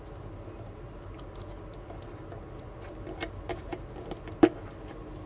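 A small cardboard pen box handled by hand: light scrapes and several soft taps, then one sharp click about four and a half seconds in.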